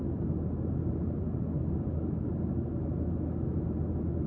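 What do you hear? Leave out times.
Steady in-flight cabin noise of a Boeing 737-800: the low drone of its CFM56-7B engines and the rush of airflow, heard inside the passenger cabin.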